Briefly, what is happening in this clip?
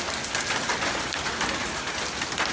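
A Martini falling-block rifle being handled while it is unloaded.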